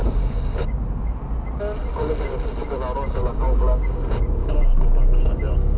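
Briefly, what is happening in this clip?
Low engine and road rumble heard from inside a car's cabin as it moves slowly in city traffic, with voices talking at times over it.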